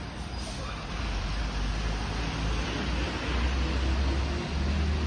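Outdoor city street noise: a steady low rumble of traffic with a hiss over it, swelling louder in the second half.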